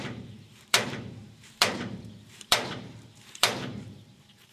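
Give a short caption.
Hammer blows on the steel steering linkage of a 1996 Dodge Ram 1500's front axle, knocking to pop the tie rod, drag link and Panhard bar ball-joint studs loose.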